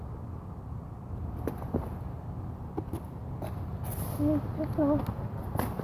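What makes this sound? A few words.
child voice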